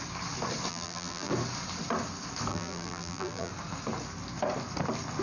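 Chicken feet and onion masala sizzling in a hot wok at the browning (bhuna) stage, with a spatula scraping and clacking against the pan every second or so as it is stirred.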